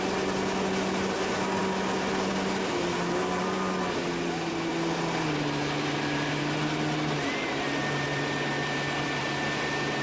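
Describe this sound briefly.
Piper Pawnee's piston engine and propeller droning steadily in flight, heard from inside the cabin, over a dense rush of noise. Its pitch shifts slightly up and down a few times.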